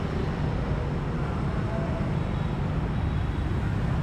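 Street traffic: a steady noise of motorbikes and cars going by on a city road.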